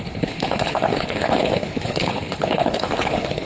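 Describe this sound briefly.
Airsoft guns firing in short rapid bursts: a few sharp pops early.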